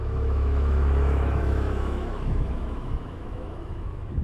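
A motor vehicle's engine passing close by on the road, swelling to its loudest about a second in and fading away about two seconds later.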